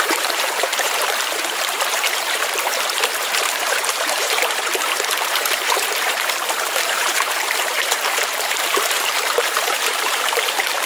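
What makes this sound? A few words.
stream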